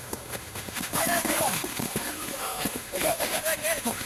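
Men's voices shouting and calling out during a game, over irregular sharp knocks and thuds.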